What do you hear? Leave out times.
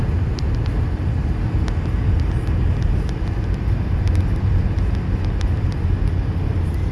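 Road noise inside a car driving at highway speed: a steady low rumble of tyres and engine through the cabin.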